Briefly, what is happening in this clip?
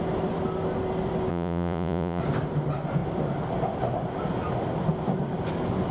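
Tobu 8000 series electric train running at steady speed. The traction motors and gears give a steady hum under the running noise, and the wheels click over rail joints from time to time.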